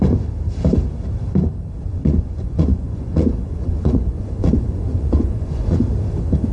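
Suspense score: a low drum beating steadily, about one and a half hits a second, each hit dropping in pitch, over a low rumble.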